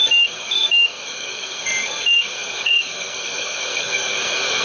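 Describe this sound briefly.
Philips Respironics Trilogy 100 ventilator's alarm.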